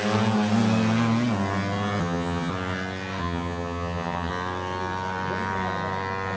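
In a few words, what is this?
motorcycle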